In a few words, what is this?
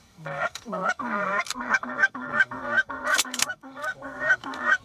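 goose honk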